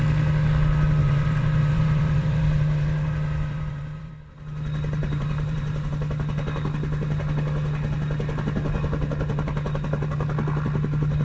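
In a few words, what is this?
helicopter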